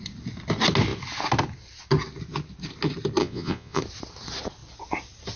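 Hand handling the plastic trim cover of the OBD2 port under a 2007 Ford Mondeo's dashboard: a string of clicks and knocks, the loudest about half a second in.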